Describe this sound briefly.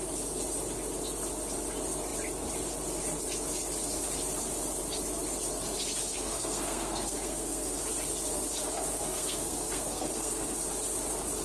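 Shower running, water spraying steadily.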